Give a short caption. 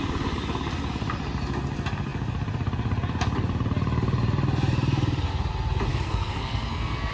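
Heavy lorry diesel engines running slowly as trucks pull round a tight hairpin bend.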